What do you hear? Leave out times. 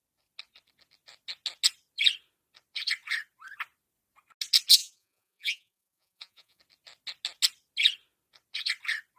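Budgerigar chattering in short bursts of quick clicky chirps and warbled notes, with brief pauses between bursts.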